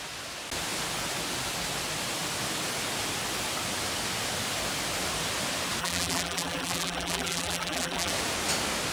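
Steady rushing of a waterfall below, an even hiss with no rhythm that jumps up abruptly about half a second in and then holds level. Two faint light ticks come near the end.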